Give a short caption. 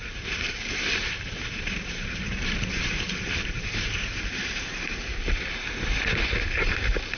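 Snowboard sliding and scraping over packed snow, a steady hiss with wind rushing past the microphone.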